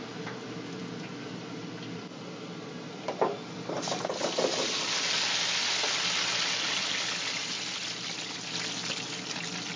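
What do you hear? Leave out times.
Hot oil in a deep fryer sizzling and bubbling around shredded-taro cakes in a wire basket, over a low steady hum.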